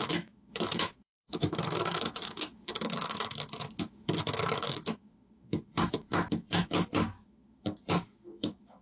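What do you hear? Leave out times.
Small neodymium magnetic balls clicking and snapping together as strings and clusters of them are laid and pressed onto a flat panel of magnet balls.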